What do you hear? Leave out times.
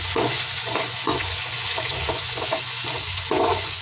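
Sliced onions sizzling as they fry in hot oil in a kadhai, stirred with a slotted spoon that knocks and scrapes against the pan a few times.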